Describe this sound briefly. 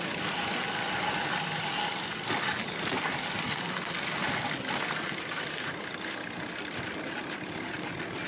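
Bicycle riding from asphalt onto a dirt woodland path, a steady rolling noise of tyres and movement.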